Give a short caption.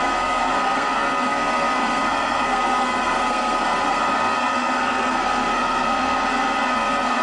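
AEG electric foot spa massager running steadily: an even motor hum with a constant whine over it, unchanging throughout.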